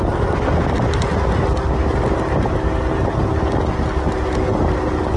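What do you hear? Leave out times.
Zero 10 electric scooter riding along a tarmac path. Wind rushes over the microphone and the tyres rumble, under a faint steady hum from the hub motor that drifts slowly in pitch. There are a few sharp knocks from bumps along the way.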